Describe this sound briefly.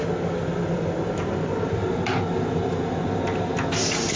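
M7 railcar toilet flushing.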